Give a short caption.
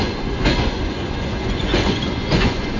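Passenger coaches of a departing train rolling past at low speed, their wheels clacking irregularly over the rail joints above a steady rumble.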